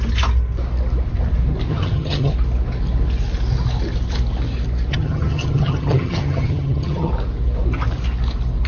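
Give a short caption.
A steady low mechanical hum, with water lapping and trickling against a small boat's hull and a few small clicks and splashes.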